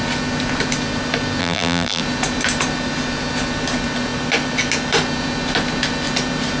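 Irregular light clicks and taps of small screws and hardware as a frame brace is screwed onto an RC helicopter's frame, the two sharpest about two and five seconds in, over a steady low hum.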